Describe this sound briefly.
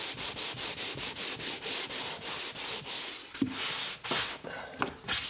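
Hand sanding block with fine-grit sandpaper rubbing back and forth over a dried joint-compound patch on drywall, smoothing a repaired crack.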